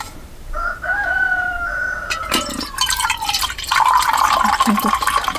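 Warm water poured from a stainless steel kettle into a metal mug, the stream of water growing louder and fuller about four seconds in as it fills the mug.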